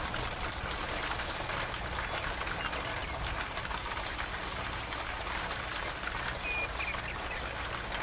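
Steady hiss of water falling like rain onto a bed of sand, with a steady low hum underneath.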